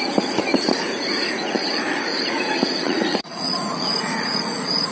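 Open-air lakeside ambience: insects chirping steadily and birds calling, with a few sharp clicks in the first second.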